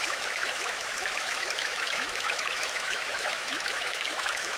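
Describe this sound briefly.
Steady trickling, bubbling water: a continuous fine crackle of small drops and bubbles at an even level, with no change.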